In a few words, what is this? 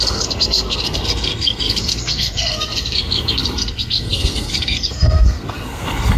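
birds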